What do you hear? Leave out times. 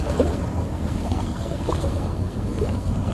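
Surface water splashing and slapping around a California sea lion feeding and rolling at the surface.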